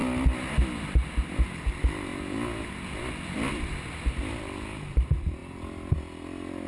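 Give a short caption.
Motocross dirt bike engine revving up and falling back again and again through turns and jumps, heard from the rider's helmet, with frequent sharp thumps and knocks as the bike hits the rough track.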